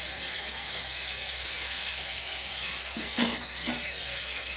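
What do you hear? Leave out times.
Electric arc welding on the steel of an excavator bucket: a steady sizzling hiss from the arc, with no breaks.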